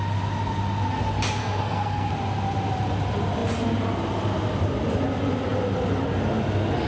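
Hanoi Metro Line 2A electric train heard from inside the car as it pulls away from a station: a steady low rumble, with the electric motor whine sliding in pitch as the train picks up speed. There are a few short sharp clicks.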